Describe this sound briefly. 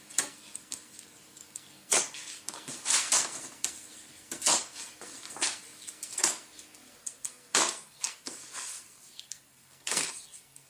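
A large cardboard shipping box being opened: plastic packing straps cut, the taped top seam slit and the cardboard flaps pulled open and folded back, giving a run of irregular sharp snaps, scrapes and rustles.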